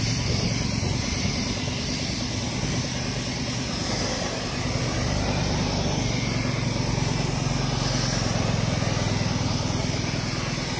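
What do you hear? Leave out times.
Compressed-air paint spray gun hissing steadily as it sprays paint.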